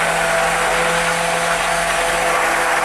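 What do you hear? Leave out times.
Hand-held immersion blender running steadily in a tub of chilled ice-cream base, re-blending the cold mix so it is smooth and even. It is a steady motor hum and whine.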